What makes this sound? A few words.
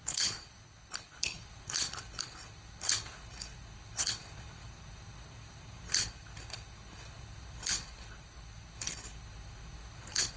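scissors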